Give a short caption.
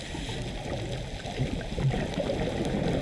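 Underwater breathing of a scuba diver.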